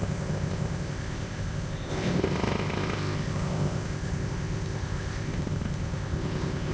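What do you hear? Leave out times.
Motorcycle engine running steadily at road speed, mixed with wind and road noise.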